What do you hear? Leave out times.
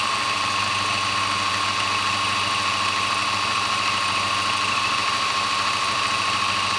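Homemade pickup coil winder running at speed with a steady high whine as it winds enameled wire onto a mini humbucker bobbin.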